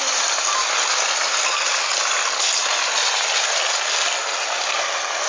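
A dried palm frond's sheath being dragged over rough paved ground under the weight of two small children, a steady hissing scrape.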